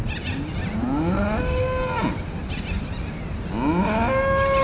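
Beef cattle mooing: two long moos, each rising in pitch and then held, the second one near the end.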